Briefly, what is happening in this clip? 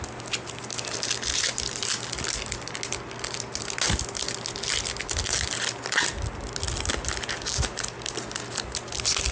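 Foil wrapper of a Topps baseball card pack crinkling and tearing as it is pulled open by hand.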